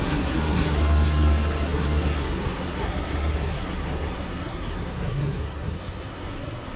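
Road traffic: a vehicle's low engine rumble swells and passes over steady traffic noise, then the noise slowly eases off.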